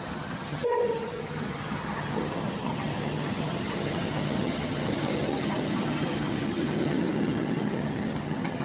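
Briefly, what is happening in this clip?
A train passing close by.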